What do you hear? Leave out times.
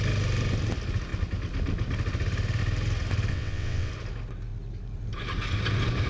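Kawasaki Ninja 250R's small parallel-twin engine running on a ride, mixed with wind noise over the helmet microphone.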